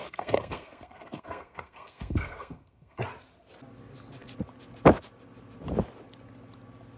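Golden Retriever puppy right at the phone's microphone, her fur and muzzle brushing and bumping it, giving irregular rustles and knocks. Two sharp loud sounds come about a second apart past the middle, the first the loudest.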